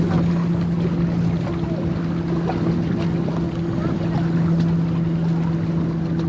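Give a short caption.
Personal watercraft engine idling with a steady hum.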